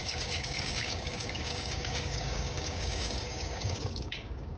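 Kitchen faucet running into a sink while a cleaned blue crab is scrubbed with a small bristle brush under the stream. The water stops about three and a half seconds in, followed by two small knocks.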